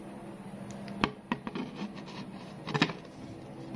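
Hard plastic clock-face casing being handled against a fan, giving a few sharp clicks and knocks. One comes about a second in, and the loudest pair about two and a half seconds in, over a low steady hum.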